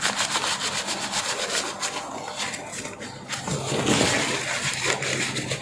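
Cloth rubbing over a small plastic circuit board in short quick strokes, wiping its switch contacts clean, with a brief lull about halfway through.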